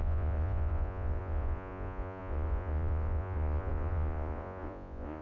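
Starship Ship 24's Raptor rocket engine firing during a static fire test: a loud, deep, crackling roar that eases off near the end.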